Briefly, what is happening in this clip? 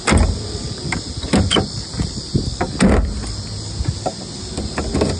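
A run of irregular knocks and thumps.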